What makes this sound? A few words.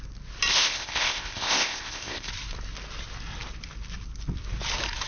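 parchment paper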